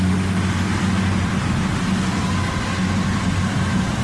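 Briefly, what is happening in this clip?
Kubota DC70 rice combine harvester's diesel engine running steadily under load as it cuts and threshes rice, a loud, even drone that holds the same pitch throughout.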